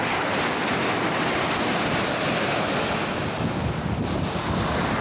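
Wind buffeting the microphone over the steady wash of surf on a sandy beach, growing a little louder just after the start.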